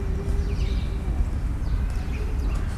Stallschreiberstraße, Berlin Kreuzberg - residential area, inner yard ambience
Stallschreiberstraße, Berlin Kreuzberg, ambience at an abandoned littel playground between the house, autumn Sunday afternoon
(Sony PCM D50, DPA4060)
Deutschland, 8 November 2020, 15:30